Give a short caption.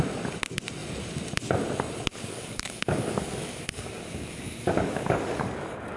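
Ground fountain firework burning with a steady hiss and a rapid stream of sharp crackles and pops.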